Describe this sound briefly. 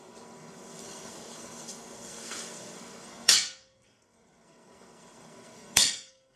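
Hammer striking a slitting chisel driven into a red-hot steel bar on the anvil.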